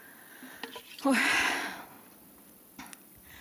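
A woman lets out a short, loud breathy sigh with a voiced 'nu' about one and a half seconds in, fading over about half a second; the rest is quiet.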